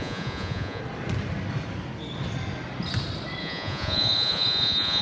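Basketball game play on a gym court: a ball bouncing with repeated low thuds, and short high squeaks, one held for about a second near the end.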